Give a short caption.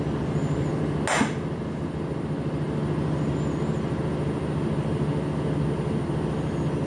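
A steady low mechanical hum throughout, with a few sharp knocks.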